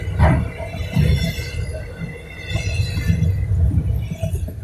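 Rear cars of a freight train rolling past: a low rumble of wheels on rail with clicks and a knock about half a second in, and metallic clinking and rattling from the autorack cars. It fades as the end of the train goes by, dropping away near the end.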